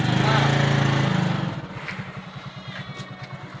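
A motorcycle engine starts and runs up for about a second and a half, then settles into a steady, even idle.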